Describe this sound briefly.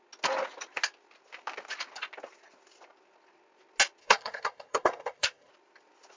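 Irregular clinks, rattles and clatter of metal and plastic parts being pulled and handled while a scooter-style moped is stripped down by hand. The noise comes in short clusters of sharp knocks, over a faint steady hum.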